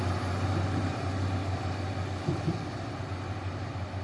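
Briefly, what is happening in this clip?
SNCF TER Normandie regional multiple unit's engines running steadily at the platform.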